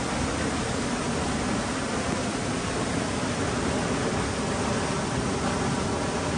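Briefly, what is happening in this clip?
Giessbach Falls waterfall.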